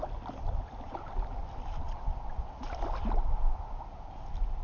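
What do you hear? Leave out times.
Hooked trout splashing at the water's surface as it is played in close and netted.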